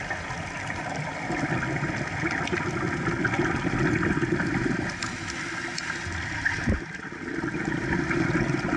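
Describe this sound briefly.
Scuba diver's breathing heard underwater.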